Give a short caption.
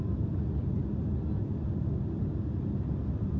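Steady in-flight cabin noise of an Embraer E175 airliner.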